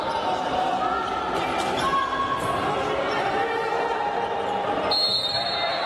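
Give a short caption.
A handball bouncing on a wooden sports-hall floor.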